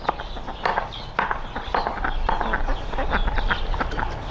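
Chopping strokes, about two a second, giving way to quicker, lighter taps in the second half.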